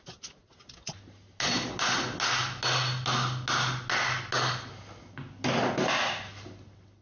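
Hammer blows driving a half shaft (side output flange) into the side of a Nissan R200 differential. A run of eight sharp metal strikes comes at a steady two to three per second, then two more after a short pause.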